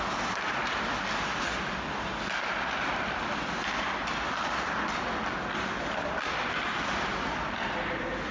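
Ice hockey play on a rink: skates scraping the ice over a steady rink hum, with a few sharp clacks of sticks and puck, the loudest about half a second, two and six seconds in.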